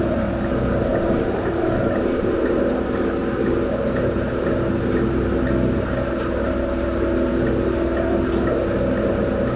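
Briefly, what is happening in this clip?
Steady low hum of a running motor, such as a fan.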